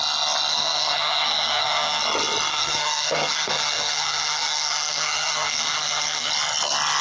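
A thin stream of water pouring from a small pump hose into a shallow muddy puddle, a steady splashing, over a low steady hum. There are a couple of short clicks about three seconds in.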